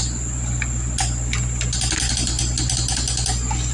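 Clicks from a computer mouse and keyboard as the Photoshop pen tool places path points: a couple of single clicks, then a fast run of about fifteen clicks lasting a second and a half. A faint steady electrical hum runs underneath.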